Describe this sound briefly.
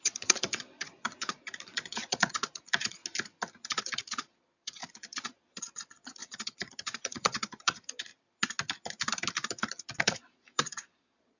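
Typing on a computer keyboard.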